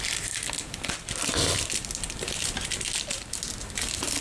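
Hands removing a piece of packaging card from an OtterBox Commuter phone case: crinkling and rustling with scattered small clicks, busiest about one and a half seconds in.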